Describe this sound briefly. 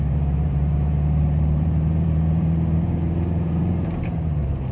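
Car engine and road noise heard from inside the cabin while driving.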